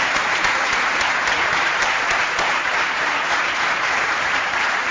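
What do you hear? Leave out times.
Audience clapping in a long, steady round of applause.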